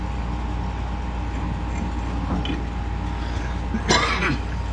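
Bench drill press motor running unloaded with a steady hum and a faint whine. A short sound with gliding pitch cuts in briefly about four seconds in.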